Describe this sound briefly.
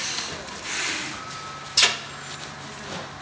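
Thermoforming vacuum packing machine running.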